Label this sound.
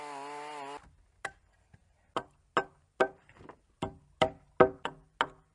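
hammer and chisel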